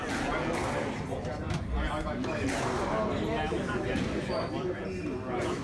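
Squash ball struck by racquets and rebounding off the court walls during a rally: sharp knocks at irregular intervals, about a second or so apart, over a background of voices.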